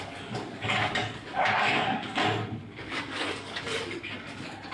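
Irregular clattering and scraping of aluminium cabinet frames and glass door panels being handled and fitted, loudest about a second or two in.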